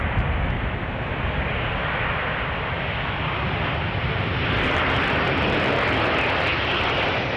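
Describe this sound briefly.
Jet trainers flying over in formation.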